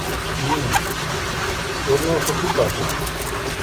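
A few short, soft clucks from hens, with light clicks from pecking and scratching in gravel.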